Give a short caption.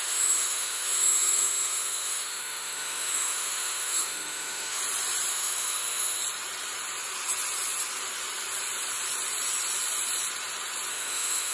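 Ferrex angle grinder running steadily with an abrasive disc held against the edge of a 1 mm 304 stainless steel plate, giving a continuous high grinding noise. It is taking off the sharp corners and the burrs left by the bevel shear.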